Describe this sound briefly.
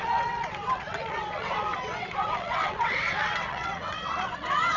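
Spectators and players yelling and cheering.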